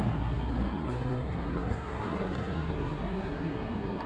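Steady road traffic noise: a continuous rush with a low engine hum from passing vehicles.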